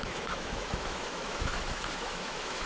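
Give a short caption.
Small rocky brook babbling over stones in a steady rush of water.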